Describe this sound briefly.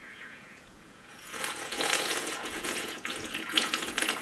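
A person slurping melted blue sports-drink slush straight from the rim of a plate.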